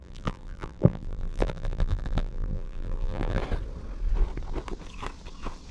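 A thick sheet of frozen purple ice being bitten and chewed: a quick, irregular run of sharp cracks and crackles, with a softer grinding crunch midway.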